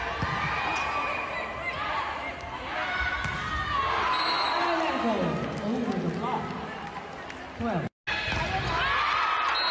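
Volleyball arena crowd cheering and shouting during a rally, with players' calls and the thud of the ball on hands. The cheering swells about four seconds in as the point is won. After a brief dropout near eight seconds, it rises again.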